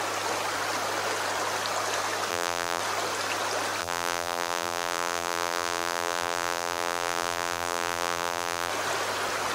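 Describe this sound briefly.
Shallow stream running over pebbles: a faint, steady rush of water, with a steady low hum underneath.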